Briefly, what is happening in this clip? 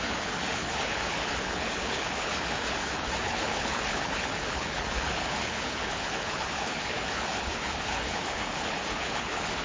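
Loud, steady rain falling, an even hiss with fine patter that does not let up.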